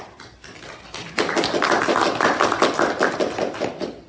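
A small group of people clapping, starting about a second in and dying away near the end.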